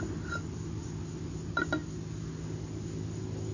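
Aluminium cook pot being set and adjusted on an alcohol camp stove, its metal clinking: a few faint ticks early, then two quick sharp metallic clinks with a short ring about one and a half seconds in. A steady low rumble runs underneath.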